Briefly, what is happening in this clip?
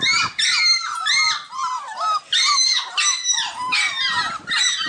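Five-week-old Texas Heeler puppies whimpering and yipping.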